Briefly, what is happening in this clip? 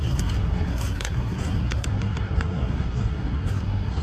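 Steady low rumble of background noise, with a few faint clicks scattered through it.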